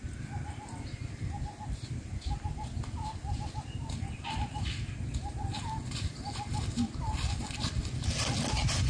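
A bird calling in short repeated notes, two to four at a time, over a low rumble. Louder rustling and knocks come in near the end.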